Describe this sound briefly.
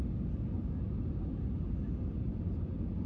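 Steady in-flight cabin roar inside an Airbus A320-200, engine and airflow noise heaviest in the low end.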